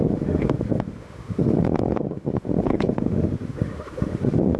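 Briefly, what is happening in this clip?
Muffled water noise picked up by a camera held underwater: irregular surges of low rushing and sloshing.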